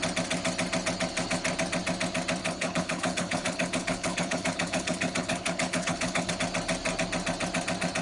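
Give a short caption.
CNC turret punch press running with a steady hum.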